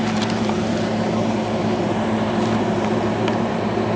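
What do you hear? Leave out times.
Steady low hum with a faint background hiss, typical of room noise from an air conditioner or other running appliance.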